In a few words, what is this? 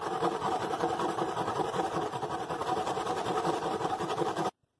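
hand saw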